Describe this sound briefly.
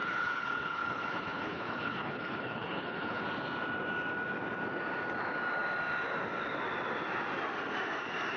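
Boeing B-52H Stratofortress's eight TF33 turbofan engines on a flyby: steady jet engine noise with a high whine, growing louder.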